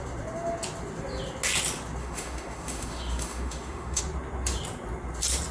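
Eating sounds: crunching bites into a flame-roasted papad and chewing, with two sharp crunches, about one and a half seconds in and again near the end.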